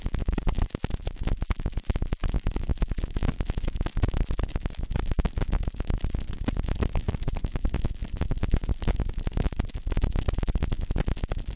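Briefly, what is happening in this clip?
Harsh noise wall: a loud, unchanging wall of crackling, distorted static, heaviest in the low end.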